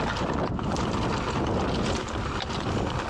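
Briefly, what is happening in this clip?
Mountain bike riding down a rocky dirt trail: tyres rumbling and crunching over stones and roots, with frequent sharp knocks and clicks as the bike jolts over the rough ground, and wind on the microphone.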